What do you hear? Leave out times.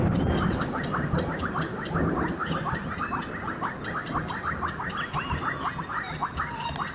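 Outdoor animal chorus: a steady, dense chatter of rapid calls.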